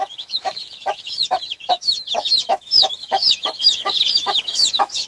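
A brood of baby chicks peeping constantly, many short high chirps overlapping, as they feed from a pan of chopped boiled egg. Under the chirping runs a steady series of short, lower pulses, about three a second.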